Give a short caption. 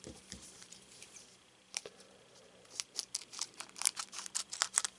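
Foil wrapper of a trading-card booster pack crinkling and tearing as it is opened, with the cards slid out of it.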